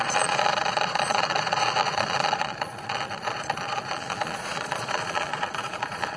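Keurig K70 brewer's internal pump starting suddenly and running steadily with a rattly buzz while the machine draws water in, before any water reaches the cup.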